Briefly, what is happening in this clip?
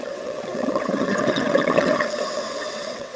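Underwater sound of a scuba diver breathing through a regulator.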